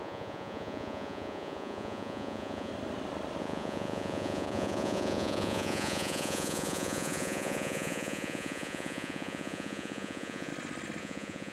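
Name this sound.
mini bike engine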